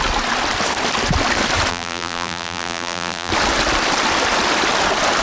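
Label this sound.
stream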